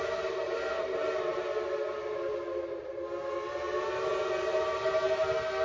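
Steam locomotive whistle sounding one long, loud blast, several steady notes held together, briefly weaker about halfway through.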